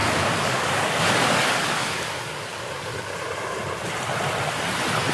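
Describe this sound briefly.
Sea waves washing in foaming surges over a flat rock shelf at the shoreline.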